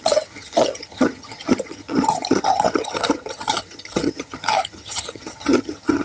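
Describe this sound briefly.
A person biting and chewing chunks of chalk coated in wet clay paste: many sharp crunches in an uneven run, with softer chewing between them.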